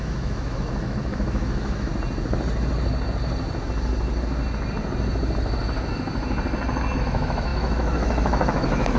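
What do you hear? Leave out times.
Steady engine drone.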